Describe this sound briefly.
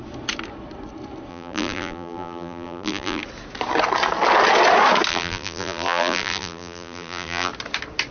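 Small sea snail shells clicking and clattering against each other and a plastic bucket.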